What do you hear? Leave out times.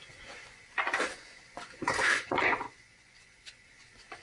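Tools being handled on a wooden workbench: a few knocks and clatters.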